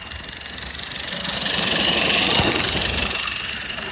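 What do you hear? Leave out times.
A 16mm-scale garden railway locomotive and its train running past close by.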